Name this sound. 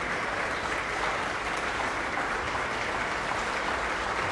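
applause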